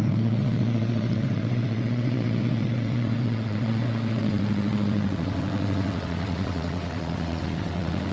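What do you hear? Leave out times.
Engine of an old Chevrolet grain truck, loaded with shelled corn, running steadily as it drives slowly up a dirt farm lane.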